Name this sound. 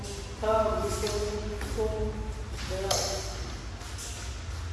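voice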